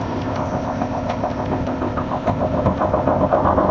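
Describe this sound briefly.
G-scale model trains rolling past on the track, the wheels clicking rapidly and evenly over the rail joints.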